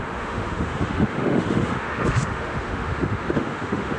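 Wind gusting over the microphone, over a steady rumble of road traffic from the street below, with one brief, sharper rush of noise just past halfway.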